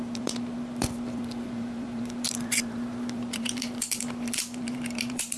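Sharp little metallic clicks from a brass Sesamee combination padlock as it is worked by hand with its change key, scattered and then bunched in a quick run about three and a half seconds in, over a faint steady hum.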